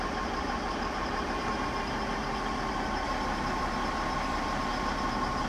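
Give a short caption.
Crane truck's engine running steadily at idle, with a steady whine above the low engine sound.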